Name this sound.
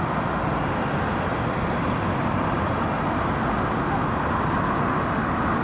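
road traffic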